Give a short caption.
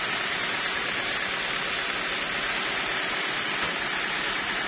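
Band sawmill running steadily without cutting, an even whirring hiss.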